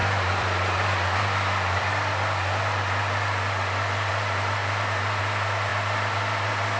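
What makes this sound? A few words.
motorcycle engine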